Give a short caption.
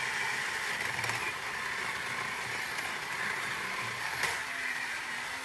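Battery-operated Robot 2001 toy robot running, its motor and gearbox whirring steadily as its upper body turns.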